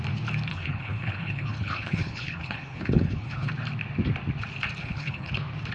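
Wet slurping and squishing of soft jelly candies being bitten, sucked and chewed, with many small irregular smacks and clicks over a low steady hum.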